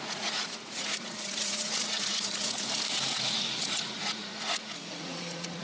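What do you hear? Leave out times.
Excavator engine running with a steady low hum while the wood-frame house it is demolishing cracks and clatters in a stream of sharp snaps.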